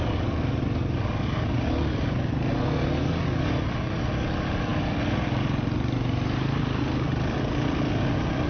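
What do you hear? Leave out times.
Dirt bike engine running while riding, heard close up from the bike itself, its note wavering up and down with the throttle over a steady rushing noise.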